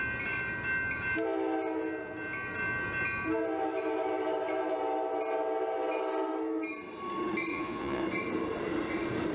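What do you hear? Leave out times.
Amtrak Downeaster passenger train sounding its multi-note horn.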